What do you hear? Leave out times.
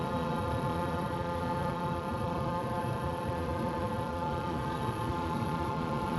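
Twin rear-mounted turbofan engines of a Cessna Citation Sovereign business jet running in the climb, heard inside the cabin: a steady roar under a high whine.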